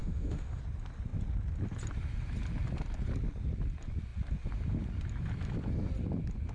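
Mountain bike riding down a rocky dirt singletrack, heard from a helmet-mounted GoPro: a constant low rumble of wind on the microphone, with tyres rolling over dirt and rock and quick sharp clicks and rattles from the bike jolting over bumps.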